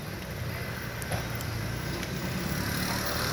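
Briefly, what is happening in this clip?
Steady rumble of road traffic.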